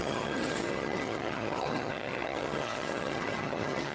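Steady, loud background din of a busy indoor market hall, a dense rumble with no clear single event and a thin steady high tone running through it.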